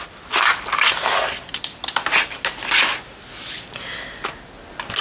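Clear plastic stamp-set case and plastic sleeve of metal dies crinkling and rustling as they are picked up and cleared away by hand, with a few sharp clicks of plastic near the end.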